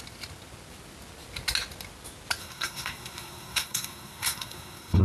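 A small screwdriver levering at the metal earth contact inside a plastic plug adapter: a scattered series of light, sharp clicks and ticks as the tip catches on the metal and plastic, spread over about three seconds.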